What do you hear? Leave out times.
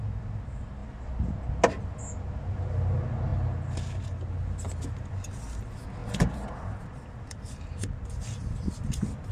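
Hands working rubber vacuum hoses and a spring hose clamp onto a new EVAP purge valve in an engine bay.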